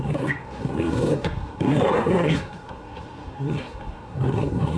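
Small chihuahua–silky terrier mix growling in repeated bursts while mouthing and worrying a plush owl toy, the loudest growl about two seconds in: play growling.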